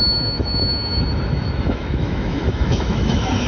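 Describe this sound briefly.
SKM EN57-family electric multiple unit passing close by.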